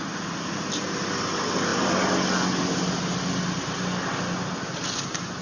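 Steady low hum of a motor vehicle engine that swells about halfway through, over a hiss of outdoor background noise, with a few short clicks near the end.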